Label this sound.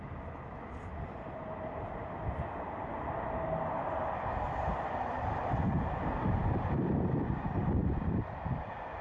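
freight train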